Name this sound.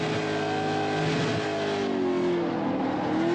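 car engine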